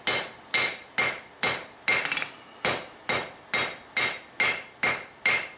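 Blacksmith's hammer striking a red-hot steel bar on an anvil, drawing out a taper: steady blows about two a second, each with a short metallic ring.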